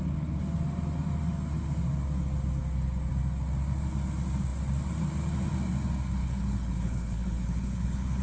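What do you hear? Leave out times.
Mustang MTL325 compact track loader's diesel engine running steadily under load as it pushes dirt. A fainter whine wavers up and down in pitch above the engine's rumble.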